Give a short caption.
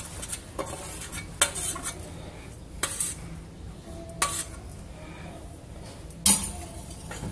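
A steel spoon scraping and clinking against a steel plate as spices are scooped off it into a ceramic bowl of gram flour, in many short irregular scrapes and taps.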